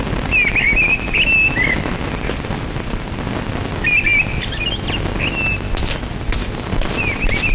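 Birds chirping in three short runs of high, quick calls over faint outdoor ambience, with a few soft clicks between them.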